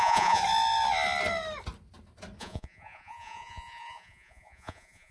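A rooster crows once, loud, its long last note sliding down in pitch, and a quieter call follows a second later.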